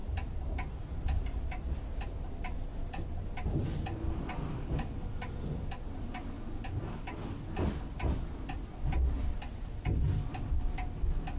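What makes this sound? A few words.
clock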